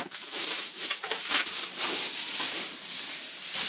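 Rustling and crinkling of a cloth helmet bag and thin plastic wrap as a helmet is pulled out and the wrapping is pushed aside, in irregular scratchy strokes.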